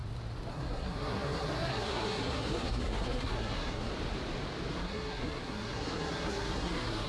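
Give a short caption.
Ocean surf breaking and washing up a sandy beach: a steady wash of noise that swells and eases as waves come in, with wind rumbling on the microphone.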